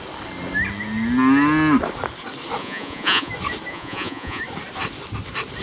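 A cow mooing once: one call of about a second, starting about half a second in, rising in pitch and dropping off sharply at its end. A short sharp click follows about halfway through.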